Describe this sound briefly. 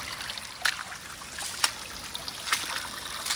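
Water trickling over a rock slab, with scattered sharp snaps and crackles of footsteps on the trail.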